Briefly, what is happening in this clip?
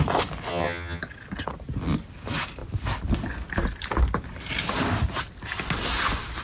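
A cat chewing dry kibble: a faint, irregular run of small crunches as it eats from the dish.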